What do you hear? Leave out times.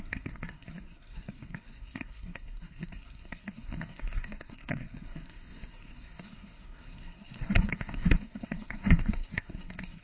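Longboard wheels rolling fast over a loose-dirt trail, a rough rumble and rattle of knocks from the bumps, louder in two stretches.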